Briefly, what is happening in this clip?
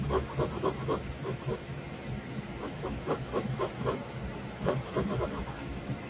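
Ballpoint pen sketching on paper.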